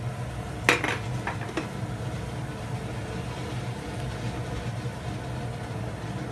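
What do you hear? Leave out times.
A spoon stirring sugar, salt and cornstarch into water in a small stainless steel bowl, with a few sharp metallic clinks spread through the stirring. A steady low hum runs underneath.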